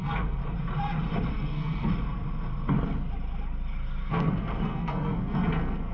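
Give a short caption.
Garbage truck running with a steady low rumble, heard from inside its rear hopper.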